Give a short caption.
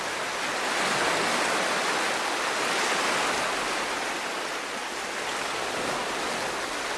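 Small, gentle sea waves breaking and washing up a sandy beach.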